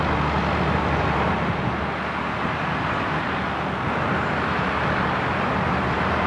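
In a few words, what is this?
tractor engine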